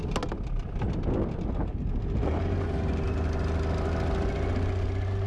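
Small tiller outboard motor running and pushing the boat along; about two and a half seconds in its note settles into a steady, even drone. A few knocks sound near the start.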